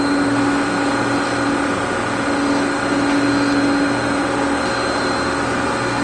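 Motors of a Minipa Smart Man robot arm trainer running: a steady hum and whine, with a low tone switching on and off in roughly one-second stretches. The held whine stops about four seconds in.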